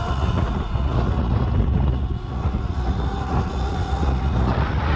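Wind buffeting the microphone of a Sur-Ron electric dirt bike at riding speed, with a faint steady whine from its electric motor under the rumble.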